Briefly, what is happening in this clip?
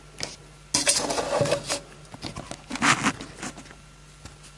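Praying mantis chewing through its insect prey's shell, heard very close.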